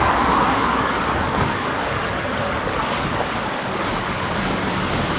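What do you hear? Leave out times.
Road traffic: cars passing and running at a street intersection, a steady rush of tyres and engines with a low engine hum.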